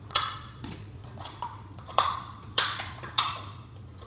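Scissors snipping through the thin metal of a cut-down aluminium drink can, about six sharp cuts at uneven intervals, to free the hardened candle wax packed inside.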